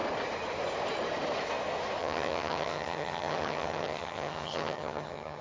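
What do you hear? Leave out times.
Passenger cars of a Canadian Pacific business train rolling past on the rails: a steady rush of wheel-on-rail noise with clickety-clack over the rail joints.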